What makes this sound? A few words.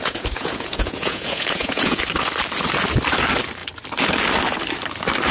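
plastic wrap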